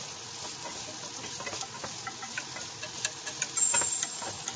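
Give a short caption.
Bitter melon and onion stir-frying in a nonstick pan: a steady sizzle with the clicks and scrapes of wooden spatulas tossing the food.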